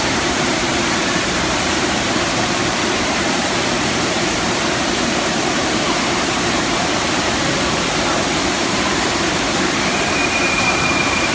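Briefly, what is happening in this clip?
Steady, loud rush of the water sheet pouring over the wave surface of an indoor surf simulator.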